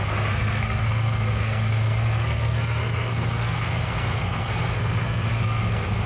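Hummer M998's diesel V8 running steadily under way, a low drone heard from inside the cab, with road noise under it.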